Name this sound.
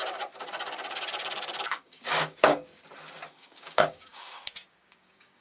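metal file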